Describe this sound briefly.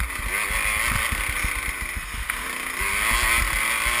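Motocross bike engine revving up and falling back again and again as it is ridden hard round a dirt track, with wind rush and knocks from the bumpy ground on the bike-mounted camera.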